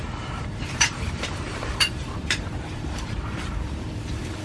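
A moving train heard from inside the carriage: a steady low rumble, with several sharp clacks from about half a second in.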